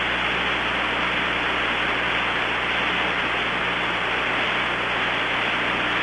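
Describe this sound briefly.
Steady radio hiss on the Apollo 11 air-to-ground communications link, with a low hum and a faint tone pulsing on and off underneath.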